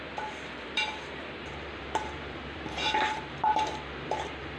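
A metal kadai being tapped and scraped with a wooden spatula to knock roasted vermicelli and nuts into a pot of milk: about ten light clinks, each with a short metallic ring, several bunched together in the second half.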